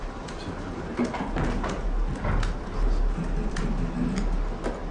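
Scattered light knocks and clicks of people handling things at a lectern and table, over a steady low hum and faint voices.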